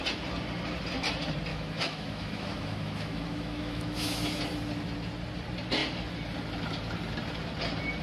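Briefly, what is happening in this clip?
Bobcat S130 skid-steer loader's diesel engine running under work, its pitch shifting as it drives and moves the bucket, with scattered clanks and scrapes from the steel bucket on the asphalt.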